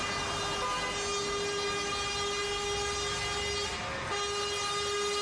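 Truck air horns held in long, steady blasts, several pitches sounding together, over the low rumble of lorries driving past; the horns break briefly about three and a half seconds in.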